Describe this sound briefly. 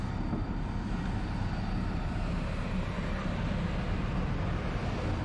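Wind rumbling on the camera microphone while it moves outdoors.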